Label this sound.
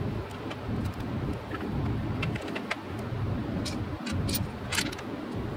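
screwdriver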